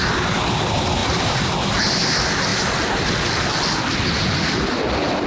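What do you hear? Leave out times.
Formula Gloria's 1000 cc Yamaha motorcycle engine at high revs on track, with a high, steady engine note and heavy wind rush.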